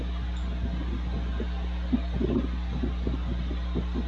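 Steady low electrical hum of a recording setup with no speech, with a few faint soft sounds around the middle.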